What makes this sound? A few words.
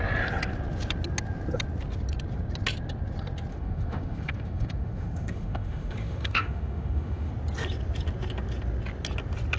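hose clamp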